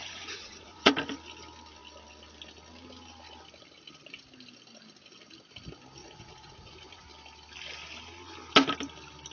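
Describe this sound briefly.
Bamboo water knocker (pancurendang), a rat-scaring device: a bamboo tube fills from a stream, tips and spills.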